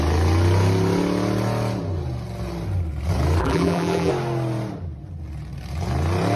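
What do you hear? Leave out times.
Giant-tyred lifted mud truck's engine revving hard in a series of long rising-and-falling swells as it climbs onto and crushes a car in the mud.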